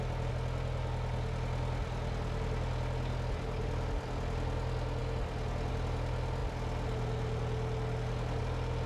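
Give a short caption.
Farmall 504 loader tractor's engine running steadily at idle, close by. Any hydraulic load from the loader pushing the wheel over does not change its steady note.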